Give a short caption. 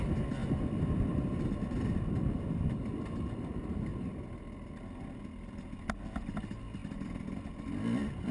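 Dirt bike engine under way on a rough trail, its revs rising and falling as the rider works the throttle, with occasional knocks.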